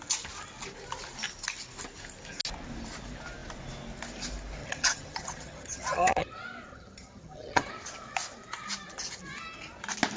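Table tennis ball clicking back and forth off paddles and a concrete table during a rally, over voices of people around. A loud short call rising in pitch comes about six seconds in.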